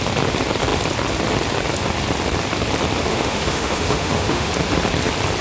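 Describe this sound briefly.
Heavy summer rain shower pelting down on wet stone paving.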